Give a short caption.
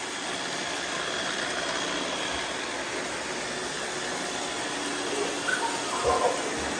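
Several robot vacuums, iRobot Roombas and a eufy, running together on a tile floor: a steady motor and suction hum with a faint high whine.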